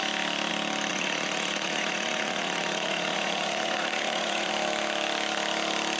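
John Deere stock garden tractor engine running steadily at high, even revs under heavy load while dragging a weight-transfer pulling sled through dirt.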